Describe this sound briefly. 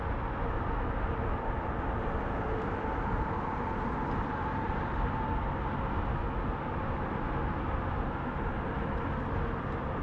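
Steady road and wind noise from riding a modded fat-tire e-bike in traffic, with a faint whine that slowly falls in pitch.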